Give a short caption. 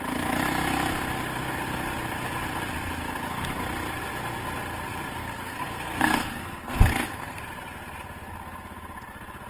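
ATV engine running steadily along a dirt trail, rising in several short bursts of throttle.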